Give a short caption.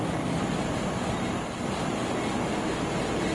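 Steady low drone of diesel locomotives running out of sight, with no sharp knocks or coupling impacts.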